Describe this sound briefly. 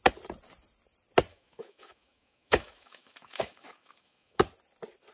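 Machete chopping at the base of a plant among dry brush.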